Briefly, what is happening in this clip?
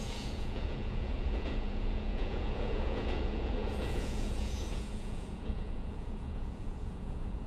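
JR Kyushu KiHa 125 diesel railcar running along the line, heard from inside the car.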